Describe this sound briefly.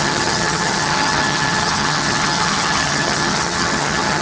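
Automatic french fries processing line running: stainless mesh-belt conveyors and their motors give a steady, even rushing noise with a constant whine on top.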